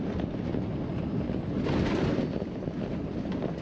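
Cab noise of a Freightliner Cascadia semi truck on the move: steady engine and road rumble with a windy hiss, swelling briefly about two seconds in and again at the end.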